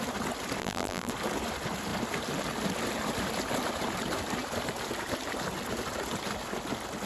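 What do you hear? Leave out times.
Irrigation water gushing up out of an underground outlet into standing water.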